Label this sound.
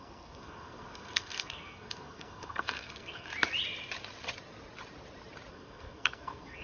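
eating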